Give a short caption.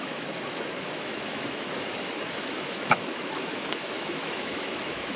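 Steady rush of flowing river water.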